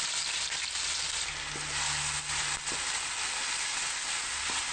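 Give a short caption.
Onions, dried red chillies and curry leaves sizzling in hot oil in a metal pan while being stirred.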